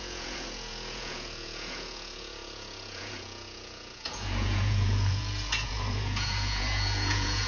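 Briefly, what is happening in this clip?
Electric straight-knife fabric cutting machine.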